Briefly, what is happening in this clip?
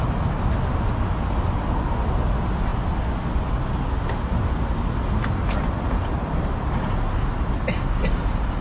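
Car engine idling and creeping at low speed: a steady low rumble with a few faint clicks.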